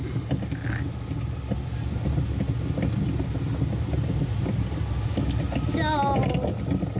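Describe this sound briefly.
Small tractor engine running steadily while towing a barrel train over a dirt track, with irregular clattering knocks from the plastic barrel cars bumping along.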